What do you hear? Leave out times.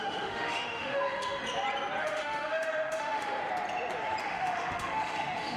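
Sound of an indoor handball match: the ball bouncing on the court floor amid shouting from players and spectators, echoing in a large sports hall.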